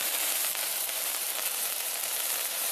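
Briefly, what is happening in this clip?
Two Cialfir Huevos egg-shaped F1 fountain fireworks spraying sparks.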